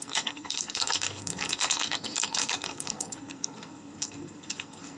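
A quick run of light clicks and plastic crinkling as sambar powder is shaken out of a plastic container into a cooking pot, thinning to a few faint ticks after about three seconds.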